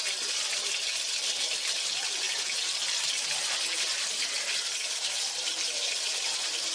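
Pieces of boal fish (wallago catfish) frying in hot mustard oil in a wok: a steady sizzling hiss with fine spattering.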